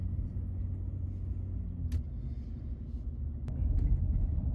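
Car driving on a snowy road, heard from inside the cabin: a steady low rumble of engine and road noise with two faint clicks, getting louder about four seconds in.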